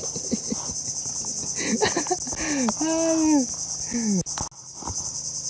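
Steady high-pitched insect chorus with a fine, even pulse, with a man's short wordless exclamations around the middle. All sound briefly cuts out about four and a half seconds in.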